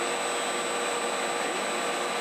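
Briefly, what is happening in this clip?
Confectionery cooking-extruder line running: a steady machine whirr with several steady high whines over it, unchanging throughout.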